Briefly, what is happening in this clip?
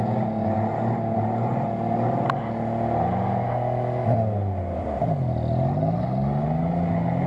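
Off-road 4x4's engine running hard as it drives through deep mud.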